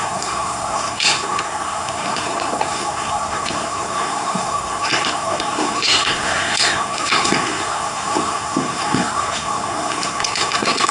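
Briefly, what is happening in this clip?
Small clicks and taps of hand work on a plastic HVAC blend-door actuator: push-on wire connectors being pulled off its small DC motor, and a screwdriver and pliers knocking on the plastic housing and the wooden bench. The clicks are scattered.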